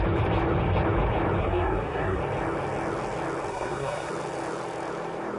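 A steady rumbling drone with a low hum, gradually growing fainter.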